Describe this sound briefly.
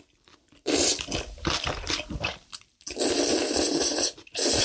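Close-miked eating sounds of spicy black bean instant noodles: continuous chewing and mouth smacks.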